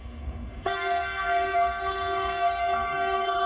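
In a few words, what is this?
train horn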